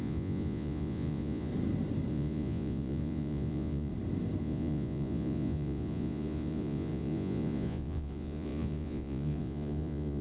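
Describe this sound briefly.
Cabin noise inside a Southwest Boeing 737 rolling on the ground after landing: a steady low rumble of engines and wheels on pavement.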